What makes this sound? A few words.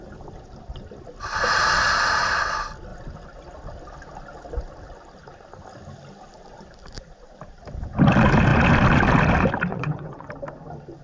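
scuba regulator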